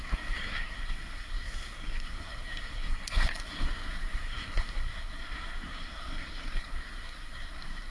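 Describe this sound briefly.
Wind rushing over the camera microphone of a fast-moving e-bike, a steady low buffeting rumble mixed with tyre noise on pavement, broken a few times by short sharp knocks and rattles from the bike going over bumps.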